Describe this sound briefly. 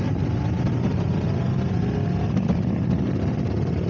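Motorcycle engines on a slow group ride.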